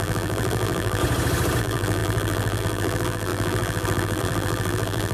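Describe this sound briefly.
A vehicle engine idling steadily: a low, even hum with a fast regular throb.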